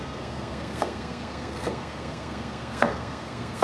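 Chef's knife mincing onion on a plastic cutting board: five sharp knocks of the blade on the board, about one a second, the loudest about three seconds in, over a steady low hum.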